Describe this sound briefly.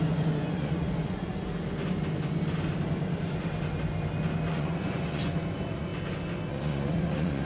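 VDL SB200 bus's diesel engine running, heard from inside the Wright Pulsar 2 body.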